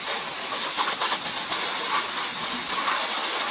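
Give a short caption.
High-pressure water jet from a pressure-washer lance spraying against a car's body panels: a steady hiss of spray that goes on without a break.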